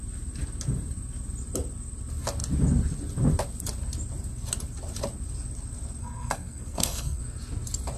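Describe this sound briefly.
Scattered light metal clicks and taps from handling and adjusting a clamp-on hand-crank chain sharpener on a chainsaw bar.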